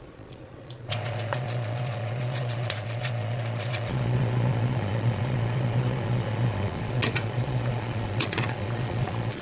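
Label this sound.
knife chopping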